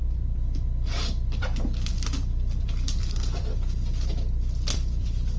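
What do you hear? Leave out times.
Scattered clicks, taps and rustles as a sealed trading-card box is cut open and its pack and cards are handled, over a steady low hum.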